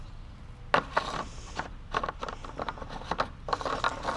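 Handling noise at the top of a beer fermenter: a sharp click about half a second in, then irregular scraping and clicking as the plastic cap and fittings are worked by hand.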